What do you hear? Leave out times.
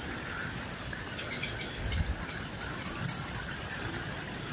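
Small songbirds singing in the pre-dawn chorus: short, high, rapid chirping trills that come again and again, some overlapping, over faint steady background noise.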